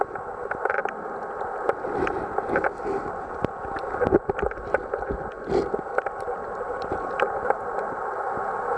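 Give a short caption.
Muffled underwater sound picked up by a camera submerged in a shallow tide pool.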